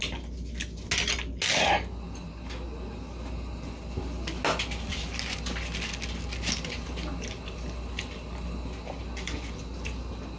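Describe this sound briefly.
Metal chopsticks and dishes clinking against ceramic bowls now and then.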